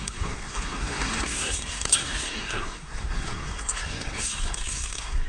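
Fishing reel clicking and ratcheting as line is worked against a hooked fish.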